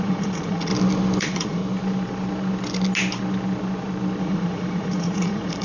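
Scissors snipping cotton wick at the coils of a rebuildable dripping atomizer: three sharp snips, the loudest about three seconds in, with faint small clicks between.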